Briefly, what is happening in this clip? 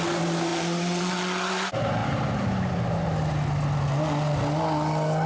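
Rally cars' engines on a tarmac stage, one car after another through tight bends. A Ford Sierra Cosworth is on throttle with a fairly steady engine note.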